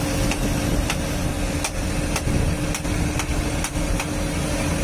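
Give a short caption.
Diesel engine of a JCB JS 215 LC tracked excavator running steadily at idle, an even drone with a constant hum in it.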